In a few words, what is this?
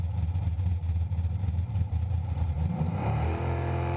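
car engine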